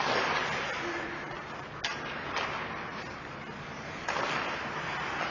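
Ice hockey play: skates scraping on the ice with about four sharp clacks of sticks, puck and boards, echoing in the arena.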